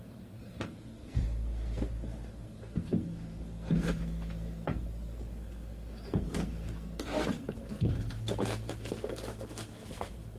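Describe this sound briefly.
Sports cards and their packaging being handled: rustling and crinkling, with scattered clicks and taps as cards and plastic card holders are picked up and set down.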